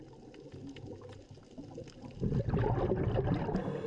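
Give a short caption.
Scuba diver breathing through a regulator underwater.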